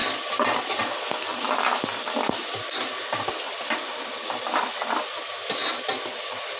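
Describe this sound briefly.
Chopped vegetables sizzling in oil in a pressure cooker while a metal slotted spoon stirs them, scraping and clinking against the pot.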